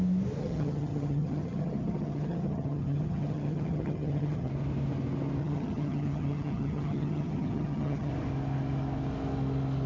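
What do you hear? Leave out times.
Racing jet boats' engines running hard through river rapids, one boat after another, over the steady rush of whitewater.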